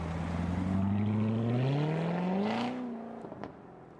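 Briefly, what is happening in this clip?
A car engine accelerating hard.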